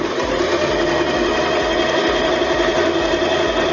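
Singer Tradition 2250 domestic sewing machine stitching through four layers of medium-weight denim, its motor running steadily with an even hum.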